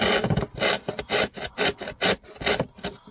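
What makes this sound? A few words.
hand saw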